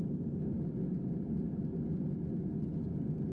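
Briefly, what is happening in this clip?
Steady, loud cabin noise of an Airbus A320-214 with two CFM56-5B4/P engines running: an even low rumble of engines and airflow that does not rise or fall.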